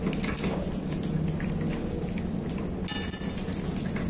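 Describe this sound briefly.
A cat licking and eating wet canned cat food pâté from a plate: irregular wet licking and lapping sounds with scattered sharper clicks.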